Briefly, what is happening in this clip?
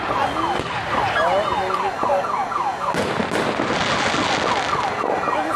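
Fireworks display: aerial shells bursting with about six sharp bangs.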